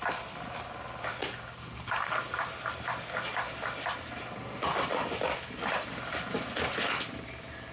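Kittens' paws pattering and scrabbling on a plastic tarp: a scatter of light taps and crinkles, thickest about four and a half seconds in.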